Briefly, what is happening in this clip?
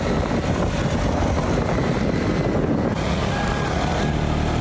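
Motor scooter engine running on the move, its pitch rising and falling with the throttle.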